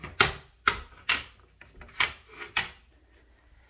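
A run of about seven sharp knocks and clacks at irregular intervals, hard objects being handled and set down, fading out near the end.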